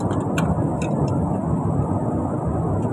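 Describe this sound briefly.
Steady low rumbling background noise throughout.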